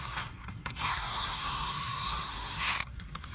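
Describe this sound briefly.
Whirring of a plastic toy truck's geared wheel mechanism as it is turned by hand, its pitch sliding slightly down.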